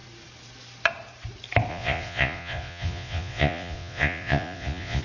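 A utensil knocking against the inside of a glass container in a quick, even run of ringing clinks, about three a second, starting about half a second in, as cucumber and lemon are worked in the container.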